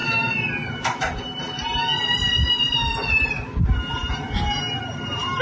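A domestic cat meowing in several drawn-out calls, the longest lasting about two seconds near the middle.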